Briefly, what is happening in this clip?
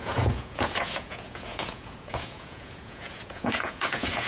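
Vintage paper pages of a thick handmade junk journal being turned and handled.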